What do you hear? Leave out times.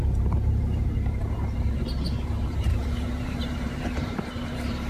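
Car engine running, a steady low rumble heard from inside the cabin with the window down.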